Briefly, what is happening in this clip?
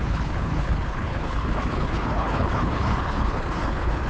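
Steady wind rush on the microphone over the running engine of a motorcycle under way.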